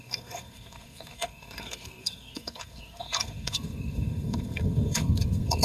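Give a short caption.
Small metallic clicks of parts being handled.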